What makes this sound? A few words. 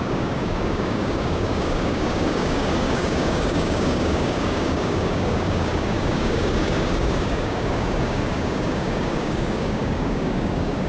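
rushing water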